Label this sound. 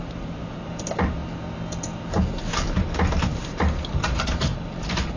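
computer keyboard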